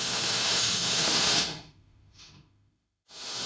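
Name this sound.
welder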